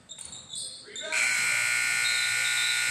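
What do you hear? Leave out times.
Crowd voices in a large gym, with a basketball bouncing on the hardwood floor.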